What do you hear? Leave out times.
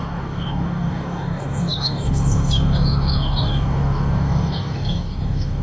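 Small birds chirping and singing over the low, steady hum of a narrowboat's engine.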